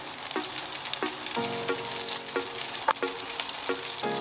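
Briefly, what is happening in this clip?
Potato-and-cheese tacos frying with a steady sizzle in a nonstick pan, with scattered light clicks of a metal spoon against a steel bowl and plate.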